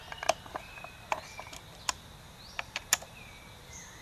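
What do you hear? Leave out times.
Sharp metal clicks and taps, a dozen or so at uneven intervals, as an L-shaped hex key works the bolts holding the top cover of a large chainsaw.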